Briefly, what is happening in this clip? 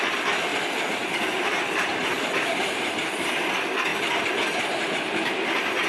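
A long loaded freight train's wagons rolling past close by: a steady, unbroken noise of steel wheels running on the rails.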